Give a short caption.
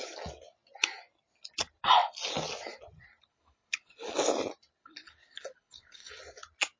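Several people biting into and chewing watermelon slices.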